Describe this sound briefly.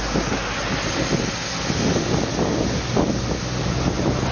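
Vehicles driving through a flooded road: tyres hiss and splash through standing water and throw up spray.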